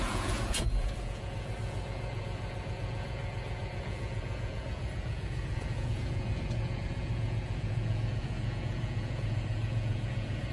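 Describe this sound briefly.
John Deere 8330's six-cylinder diesel engine idling steadily.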